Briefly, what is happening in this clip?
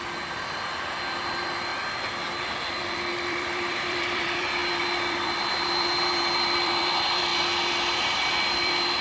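Airbus A330-200 MRTT tanker taxiing, its two General Electric CF6-80E1 turbofans running at taxi power.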